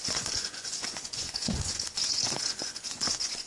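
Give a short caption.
Footsteps walking on a forest trail, with irregular crunches and scuffs of dry leaves and twigs underfoot.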